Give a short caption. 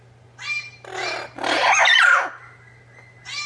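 Amazon parrot calls: a few short, squawky calls.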